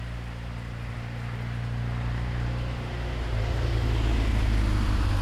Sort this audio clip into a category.
Soundscapes > Nature